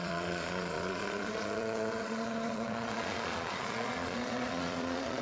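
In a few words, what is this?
race car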